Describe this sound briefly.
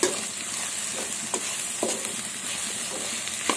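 Chopped onions and green chillies frying in oil in a pan: a steady sizzling hiss.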